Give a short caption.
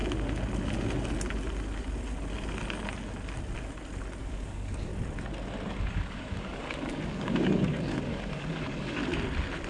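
Electric bike riding over a dirt and gravel trail: tyres crunching on the ground, with frequent knocks and rattles from the bike jolting over bumps.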